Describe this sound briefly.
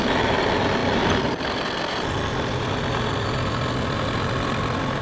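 A few light metal clicks and knocks as a heavy spindle housing is handled.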